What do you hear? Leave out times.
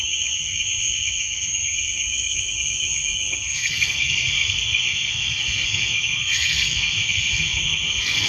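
Evening chorus of frogs calling.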